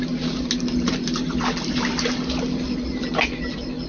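Small water splashes and drips at the lake shore, irregular and light, with one sharp click about three and a half seconds in, over a steady low hum.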